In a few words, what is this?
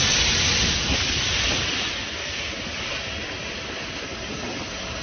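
steam locomotive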